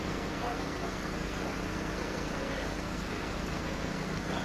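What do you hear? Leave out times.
Heavy work vehicles' engines idling steadily, a constant low hum.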